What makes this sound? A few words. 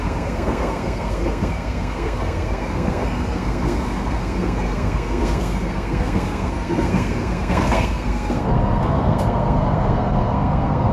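train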